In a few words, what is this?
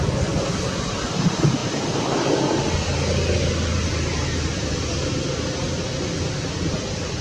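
ambient noise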